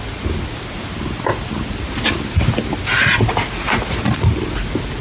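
Hand rubbing a cat's fur: a faint rustle with a few light clicks and taps, clustered in the middle of an otherwise near-silent stretch.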